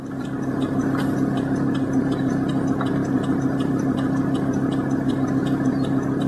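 Volvo 850 TDI's five-cylinder turbodiesel idling steadily, with a regular light ticking over the engine hum.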